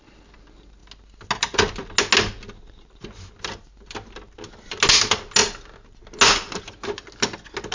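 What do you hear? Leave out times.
Sharp clicks, knocks and rattles of the plastic housing of an HP Photosmart C3180 printer being pried and handled with a screwdriver, in three bursts with quieter scraping between.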